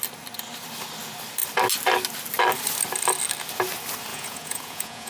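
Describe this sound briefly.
Scattered metal clicks and clinks of a stainless steel submersible helical pump being reassembled by hand, with a screwdriver working the screws of its intake screen.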